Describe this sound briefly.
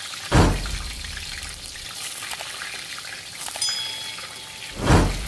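Eggplant slices deep-frying in a pot of hot oil: a steady, vigorous sizzling hiss.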